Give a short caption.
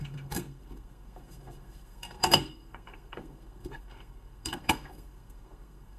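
Metal clinks and knocks from an open-end wrench and the probe's metal fitting being handled and set against each other on a tabletop. The knocks are irregular and spread out.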